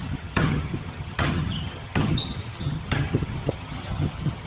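Basketball dribbled on a gym's hardwood floor, a bounce about every 0.8 s, with short high squeaks of sneakers on the wooden court as players run.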